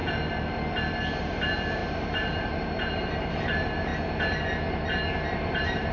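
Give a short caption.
Ferromex EMD SD70ACe diesel locomotive rolling slowly past with its engine running in a steady drone.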